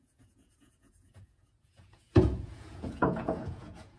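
A sharp knock on wood about two and a half seconds in, then rubbing and lighter knocks as a small wooden spacer block and glue bottle are handled against plywood framing.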